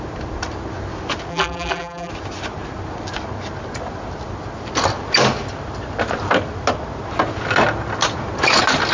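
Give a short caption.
Thin aluminum flashing being handled and positioned in a sheet metal brake.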